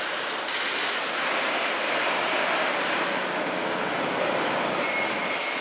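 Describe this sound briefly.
Crude-oil tank cars of a freight train rolling past: a steady rush of steel wheels on rail.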